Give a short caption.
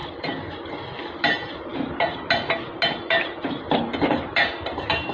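Steel spoon scraping and clinking against a small stainless steel saucepan as sugar is stirred while it melts into caramel.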